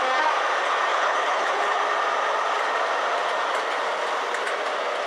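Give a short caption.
A GWR short-set High Speed Train, Class 43 diesel power cars with Mark 3 coaches, running past close by with steady engine and wheel-on-rail noise and some clickety-clack.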